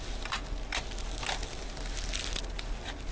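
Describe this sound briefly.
Paintbrush dabbing thick paint through a small stencil onto a metal jewellery piece: a few soft, irregular clicks and taps over a low steady hum.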